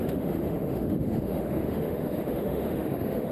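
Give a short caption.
Steady low rush of wind and rolling noise from a blokart land yacht running over beach sand, sounding muffled.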